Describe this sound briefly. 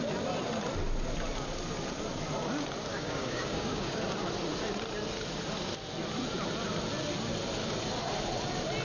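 Steady crackling clatter of small plastic balls rattling and dropping through motorized LEGO Technic ball-moving modules, over background chatter of people.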